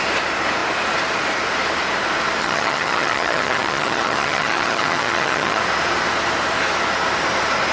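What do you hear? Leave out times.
Jet airliner engines running at steady power: a continuous rushing noise with a few held whining tones over it.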